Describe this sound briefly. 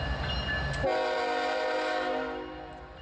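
An approaching diesel freight locomotive rumbles.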